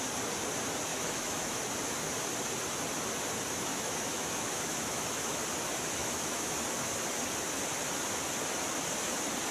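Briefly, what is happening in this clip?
Small canyon waterfall pouring into a rock pool: a steady, unbroken rush of falling water.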